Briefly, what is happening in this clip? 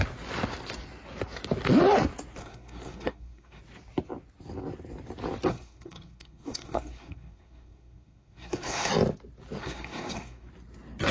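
Plastic bag and product packaging crinkling and rustling as items are handled, in irregular bursts broken by a couple of short pauses.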